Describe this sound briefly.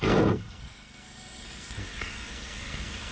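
Building-site noise: a steady low mechanical rumble.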